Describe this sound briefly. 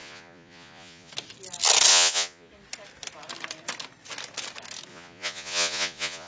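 Large clear plastic bag crinkling and rustling as gloved hands work it.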